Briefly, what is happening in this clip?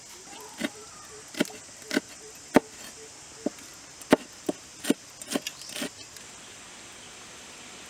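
Knife chopping on a wooden cutting board as ginger and red chilies are sliced.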